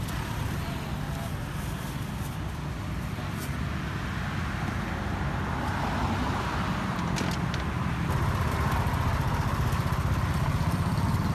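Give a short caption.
Road traffic: car engines running and passing close by.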